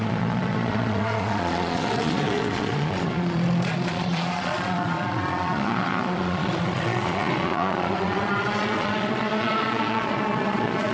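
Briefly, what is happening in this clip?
Several four-cylinder mini stock race cars' engines running together at racing speed, their pitches overlapping and rising and falling as the cars come off and back on the throttle through the turns.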